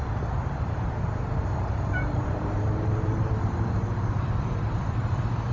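Steady low background rumble of outdoor ambience, with a faint hum between about two and four seconds in and a faint short chirp about two seconds in.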